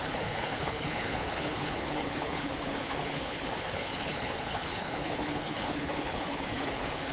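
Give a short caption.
Electric commuter train passing close by, its wheels running on the rails in a steady loud rush with a faint hum.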